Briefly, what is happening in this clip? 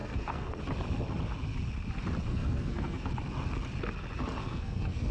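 Wind buffeting the camera microphone and a mountain bike's knobby tyres rolling fast over a dirt and rock trail, with steady clattering and rattling from the bike over bumps.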